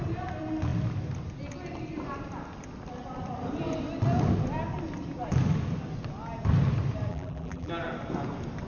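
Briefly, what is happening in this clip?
Background chatter of students in a gym, with a basketball bouncing on the hardwood floor several times at uneven intervals.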